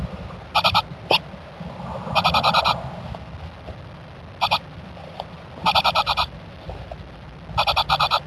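Japanese tits giving faint, buzzy, rattling calls in short bursts, about five of them a second or two apart, over a low steady hum.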